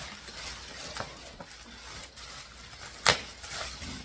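Rustling of a white plastic protective sleeve being pulled off a soundbar in its box, with a few faint clicks. One sharp knock about three seconds in is the loudest sound.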